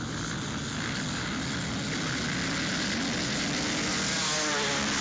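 A pack of enduro motorcycles racing flat out across the field, many engines revving together and building in loudness over the first couple of seconds. About four and a half seconds in, one engine's rising rev stands out above the rest.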